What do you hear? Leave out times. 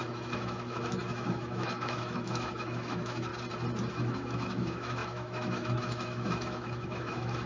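Steady low electrical hum with faint, irregular clicks of a computer mouse.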